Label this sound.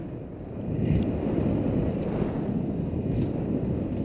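mountain bike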